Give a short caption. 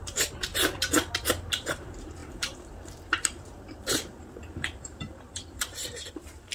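Close-up eating sounds: chewing and many short, irregular wet mouth smacks and clicks from a man eating rice with pork curry by hand.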